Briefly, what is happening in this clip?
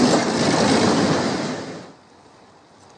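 A first-generation diesel multiple unit passing close by, its wheels clattering over the rail joints. After a short drop in sound, the unit's underfloor diesel engines run with a steady drone that grows louder as it approaches.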